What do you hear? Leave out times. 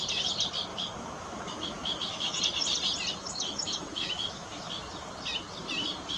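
Baya weavers chattering.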